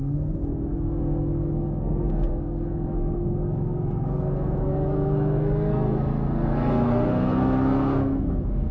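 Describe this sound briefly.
Camaro SS's 6.2-litre V8 through Kooks headers and a Borla ATAK exhaust, heard from inside the cabin while driving.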